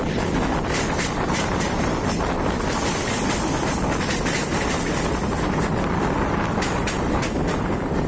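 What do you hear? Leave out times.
Mumbai suburban electric local train running along the track, heard from on board: a steady rumble and rail noise with scattered clicks from the wheels.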